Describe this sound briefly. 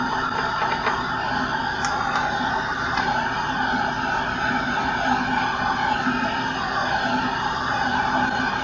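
Handheld hair dryer running with a steady whir as it dries wet watercolor paint.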